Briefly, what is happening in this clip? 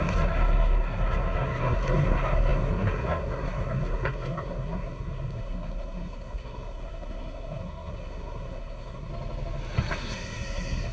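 Honda Pioneer 700-4 side-by-side's single-cylinder engine running steadily as it drives a gravel trail, with tyres rolling over loose stones.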